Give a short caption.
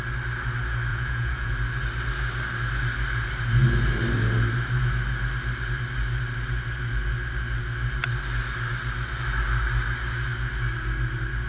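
Steady low rumble of road traffic, swelling briefly a few times as vehicles pass.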